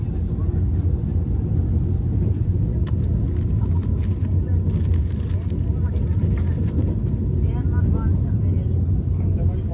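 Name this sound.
train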